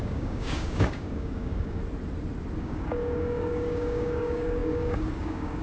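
A telephone ringback tone heard in the phone: one steady two-second ring tone in the middle. It plays over a steady low rumble, with a single sharp knock about half a second in.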